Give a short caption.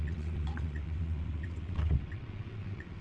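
Inside a Tesla's cabin.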